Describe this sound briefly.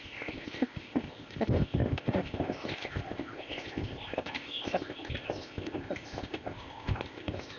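Footsteps crunching over dry leaves and grass, with short animal calls in between.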